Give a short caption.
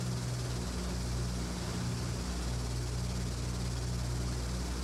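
A B-25 Mitchell's two Wright R-2600 Cyclone radial engines running with propellers turning, a loud steady drone with a low, uneven throb, heard from inside the cockpit.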